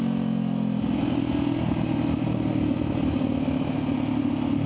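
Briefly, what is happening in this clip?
Sport motorcycle engine under way: revs climbing as it pulls away, a steady run.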